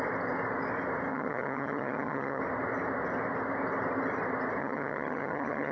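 Steady rumble of a jet airliner flying high overhead, even in level, with a low hum running through it.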